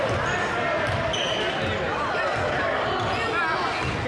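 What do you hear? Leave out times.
Gym sounds during a basketball game: a basketball bouncing on the hardwood floor, sneakers squeaking, and players and onlookers calling out, all echoing in the large hall.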